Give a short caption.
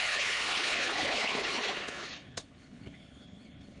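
K535 high-power rocket motor burning as the large model rocket climbs away.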